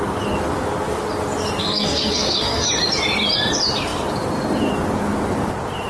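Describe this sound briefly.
Small songbirds chirping in quick, repeated short notes over a steady outdoor background hiss.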